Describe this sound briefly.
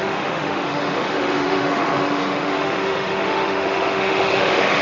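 Helicopter hovering close overhead.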